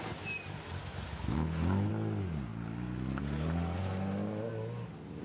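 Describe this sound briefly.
Rally-prepared BMW E36 3 Series saloon accelerating hard away from a standstill.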